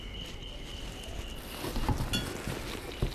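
Handling noise: a few light knocks and rustles as a metal motorcycle grab rail is handled out of its cardboard box, over rumbling movement noise. A thin steady high whine runs through the first half and returns briefly near the end.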